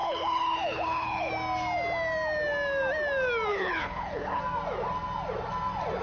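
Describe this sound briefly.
Several fire truck sirens sounding at once.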